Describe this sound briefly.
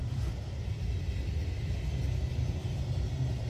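A push-pull regional train of Medie Distanze coaches, pushed by an E464 electric locomotive, pulls out and rolls past close by with a heavy, steady rumble of wheels on rail.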